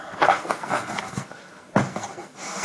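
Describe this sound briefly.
Cardboard shipping box being opened by hand: flaps rustling and scraping, with a few sharp knocks.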